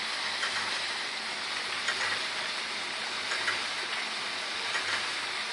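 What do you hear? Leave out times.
Homemade 55-gallon steel-drum cement mixer turning under an electric motor that drives it through a small pulley: a steady low motor hum under the continuous rushing churn of wet concrete and aggregate tumbling past the agitators inside, with occasional faint clacks.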